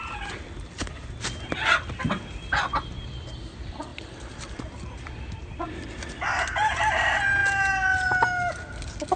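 Chickens clucking softly, then a rooster crowing once, a long call starting about six and a half seconds in that holds its pitch and falls slightly at the end.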